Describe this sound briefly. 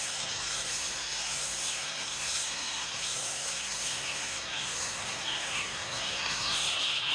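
Woodland ambience: birds chirping over a steady hiss, with a high insect buzz that pulses evenly throughout.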